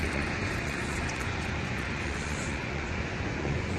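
Steady noise of road traffic on the highway bridge alongside the pier, an even wash with no single vehicle standing out.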